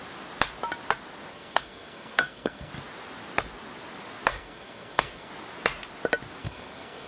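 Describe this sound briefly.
Kindling being split by batoning: a wooden baton striking the spine of a large knife driven into sticks on a wooden chopping stump.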